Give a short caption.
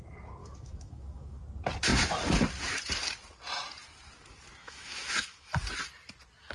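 Climbing shoes and hands scraping and scuffing on rock during a high heel-hook move on a boulder problem. A few faint taps come first.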